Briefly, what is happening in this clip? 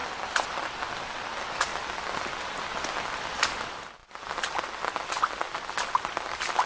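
Steady rain with a dense patter of individual drops ticking over a continuous hiss.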